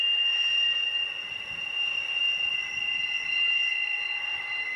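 Freight car wheels squealing against the rail as a long intermodal train rounds a tight curve: several steady high-pitched squeal tones that overlap and shift, the highest holding throughout, over the low rumble of the passing cars.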